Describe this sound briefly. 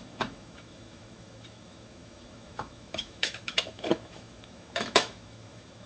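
A stack of baseball trading cards handled by hand: a few soft ticks.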